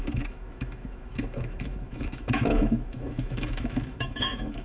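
Small metallic clicks and rattles of a nut driver and loose parts as the nuts holding the motor on a Copal 227 flip clock movement are taken off and the motor bracket is pulled free. A louder knock comes a little past halfway, and light metal clinks follow near the end.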